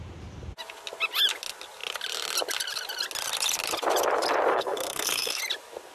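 A claw hammer tapping nails into a pine birdhouse, a few sharp knocks about a second in, followed by repeated short bursts of rasping noise.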